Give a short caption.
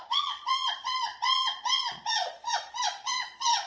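Three-week-old puppy crying on a weighing scale.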